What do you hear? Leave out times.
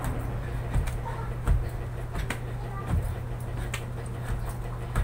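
Feet landing on the floor during a jumping exercise.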